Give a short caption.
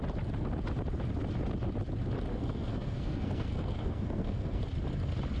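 Harley-Davidson motorcycle riding at road speed, the engine running under loud, steady wind noise buffeting the microphone.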